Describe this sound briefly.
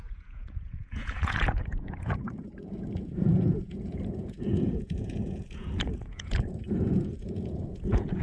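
Underwater sound through a dive camera: water rushing and gurgling around a swimming spearfisher, in uneven surges.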